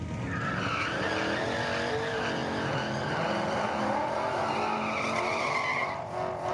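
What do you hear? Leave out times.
Ford Mustang 5.0 GT's V8 held at high revs in a burnout.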